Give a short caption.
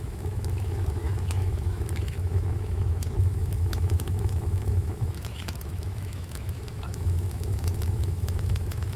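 Wood fire burning in the firebox of a clay stove, crackling and popping irregularly over a steady low rumble.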